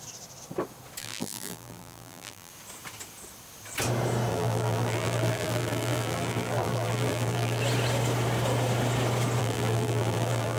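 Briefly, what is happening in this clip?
A few sharp knocks of plywood boards being handled on a wooden workbench.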